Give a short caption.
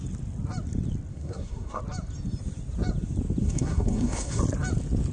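Many short honk-like animal calls repeating all through, over a steady low rumble of wind on the microphone.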